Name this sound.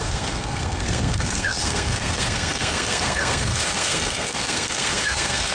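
bird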